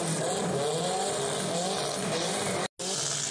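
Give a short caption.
A Chevrolet Chevette drift car's engine revving hard and bouncing up and down in pitch while its rear tyres squeal and skid through donuts.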